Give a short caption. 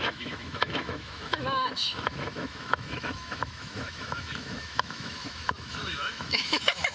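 Shallow creek water splashing and sloshing as people wade through it, with scattered voices.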